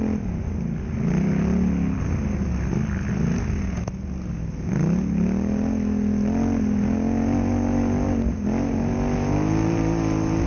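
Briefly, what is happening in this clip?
Polaris Scrambler XP1000 quad's twin-cylinder engine revving up and down hard under racing throttle.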